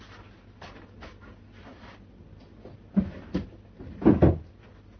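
A few dull thumps and knocks in a small room, the loudest a close pair a little after four seconds in, with faint light clicks before them.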